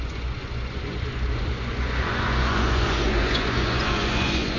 Night shop, Night outside the convenience store, Traffic sound, Frog croak
Binaural recordings, Sony PCM D100+ Soundman OKM II